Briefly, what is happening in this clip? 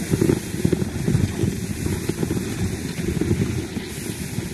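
Steady, rough rumbling noise of being towed over packed snow, heavy in the low end, with wind on the microphone.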